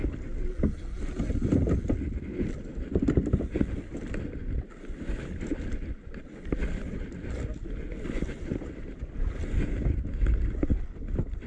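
Wind buffeting the microphone over sea noise around a small outrigger boat: a steady low rumble with scattered sharp knocks and clicks.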